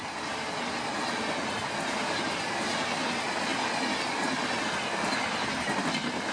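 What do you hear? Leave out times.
LHB passenger coaches rushing past at speed on the adjacent track, a steady roar of steel wheels on rail with clickety-clack over the rail joints.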